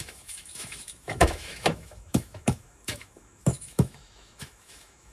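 An irregular series of about eight sharp clicks and knocks, the loudest about a second in, as the driver's door of the car is unlatched and opened. No engine is running.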